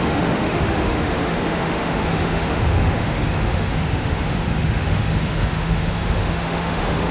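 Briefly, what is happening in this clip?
Steady rushing noise of surf on a sandy beach mixed with wind buffeting the microphone, which gives a heavy, uneven low rumble.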